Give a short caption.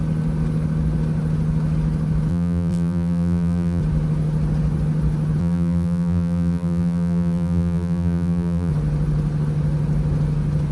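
1998 Peterbilt 379 semi truck's diesel engine droning steadily at highway cruise, heard from inside the cab.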